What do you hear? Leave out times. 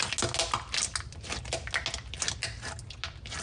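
Clear slime packed with polymer clay sprinkles being squeezed, folded and stretched by hand, giving irregular crackling, popping and crunching.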